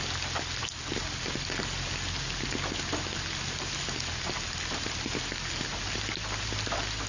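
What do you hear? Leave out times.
Steady rain falling on a wet asphalt road, with many separate drops ticking through an even hiss.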